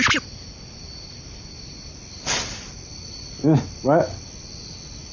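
Steady cricket chirring of a night ambience, with a few quick clicks at the very start and one short swish of noise a little under two and a half seconds in.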